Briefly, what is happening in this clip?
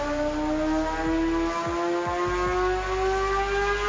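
Kawasaki ZX-10R's inline-four engine at full throttle on a chassis dynamometer, its pitch climbing steadily in one long pull toward the top of the rev range: a horsepower run while its fuel map is tuned.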